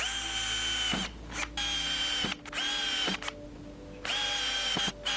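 Electric drill boring a row of small 5 mm holes through a plastic pipe, its motor whining in repeated runs that each rise in pitch as they start. There are four runs of about a second each, then several quick short bursts near the end.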